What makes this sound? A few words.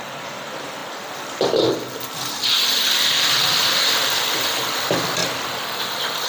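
frying egg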